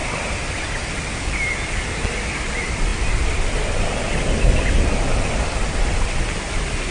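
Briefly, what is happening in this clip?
Steady outdoor wind and microphone hiss, with faint bird calls coming and going.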